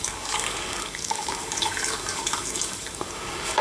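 Blood pouring from a glass measuring jug onto cooked rice and pearl barley in an aluminium pan: faint dripping and pattering. A single knock near the end.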